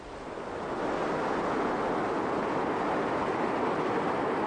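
Water rushing through a river weir: a steady rush that swells up over the first second and then holds.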